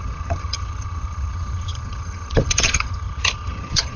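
Scattered light clicks and handling noises as a small crappie is unhooked by hand, over a faint steady hum and low wind rumble.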